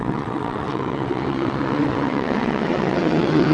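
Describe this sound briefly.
A road vehicle driving past close by on the street.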